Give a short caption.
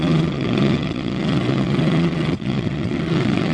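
Ride-on lawn tractor running steadily while mowing, its small engine humming at an even pitch under the whir of the cutting deck throwing out clippings.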